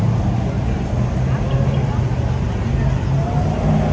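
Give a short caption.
Steady rumble of traffic on a multi-lane city street, with people's voices talking in the background.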